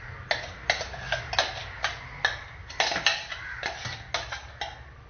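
Steel spoon scraping and clinking against a stainless-steel mixer-grinder jar as a coarse ground paste is scraped out into a pot: a quick, irregular run of about fifteen clinks that stops about five seconds in.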